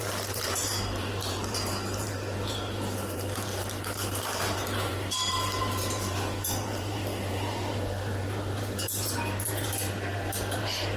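African grey parrot clambering on a wire cage, its claws and beak tapping and scraping the metal bars in scattered clicks, over a steady low hum.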